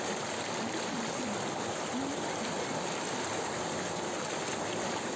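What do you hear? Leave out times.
Shallow, fast stream rushing over rocks: a steady hiss of running water.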